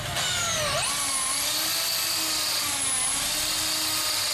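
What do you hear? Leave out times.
Knocks and handling noise.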